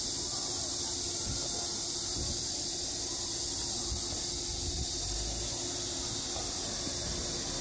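A steady high-pitched hiss with no breaks, with a few soft knocks and a brief low rumble of wind on the microphone about halfway through.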